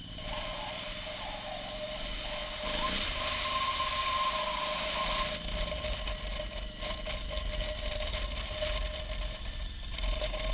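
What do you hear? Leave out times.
Motorcycle engine running under way, with wind rumbling across the helmet-mounted microphone.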